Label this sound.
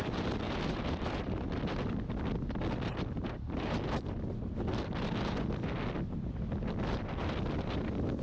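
wind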